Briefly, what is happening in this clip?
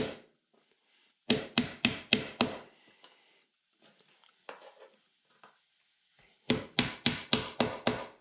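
Steel claw hammer driving small wooden dowel rungs into the holes of a wooden ladder rail.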